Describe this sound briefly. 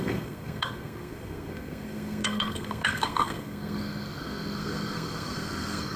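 Scattered light clicks and clinks of small porcelain tea ware being handled and set down on a wooden tea tray, with two long, soft sniffs as the warmed tea leaves are smelled.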